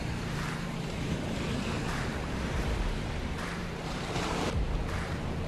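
Small waves washing and breaking over granite blocks at the foot of a seawall, the wash swelling and easing several times, with wind buffeting the microphone.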